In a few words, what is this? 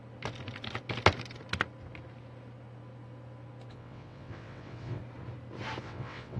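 phone handling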